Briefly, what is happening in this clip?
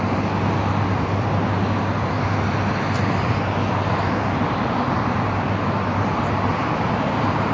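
Steady road traffic on a busy city boulevard: cars and buses passing with a continuous rush of engines and tyres.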